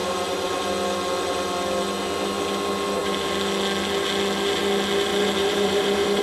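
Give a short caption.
Quadcopter drone's motors and propellers whirring steadily in flight, heard through the drone's onboard camera.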